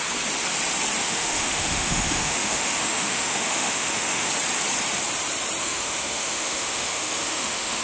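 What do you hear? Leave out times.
Small mountain-river waterfall pouring over rock into a pool, a steady rushing and splashing of water.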